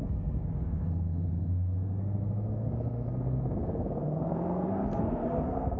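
Car engine and exhaust pulling away under acceleration, heard close up from the rear of the car. The note holds steady at first, changes about three and a half seconds in, then climbs steadily in pitch.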